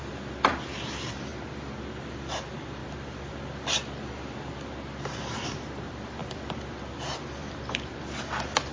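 Rotary cutter blade drawn along an acrylic quilting ruler, slicing through cotton fabric on a cutting mat in several short scraping strokes as a half-square triangle is squared up. A sharp click about half a second in is the loudest sound.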